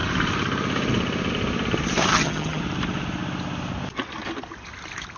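A motor drones steadily, with one short splash of water about two seconds in. The drone stops abruptly about four seconds in, leaving faint sloshing and dripping in shallow muddy water.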